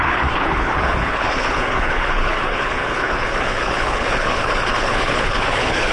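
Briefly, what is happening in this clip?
Tractor engines running on the road as the convoy approaches, a steady rumble and hiss.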